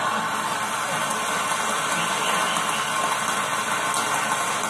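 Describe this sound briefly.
Large hall audience applauding and laughing.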